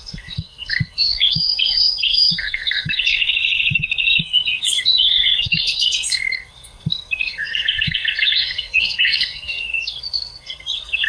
Coswig (Anhalt), Deutschland - Kliekener Aue - Vogelstimmen
Die Kliekener Aue ist ein Naturschutzgebiet in der Elbaue nahe Wittenberg - Seen, Feuchtgebiete, Wiesen, Erlenbruchwald. Man hört den Gesang einer Nachtigal und immer wieder den gleichmäßigen Ruf eines Zilpzalps.
Sachsen-Anhalt, Deutschland, 29 April 2022, 17:20